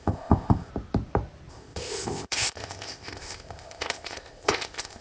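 A quick run of about six light taps, then paper crinkling and rustling as a hand handles a hand-made paper box, with one louder crinkle just after the taps.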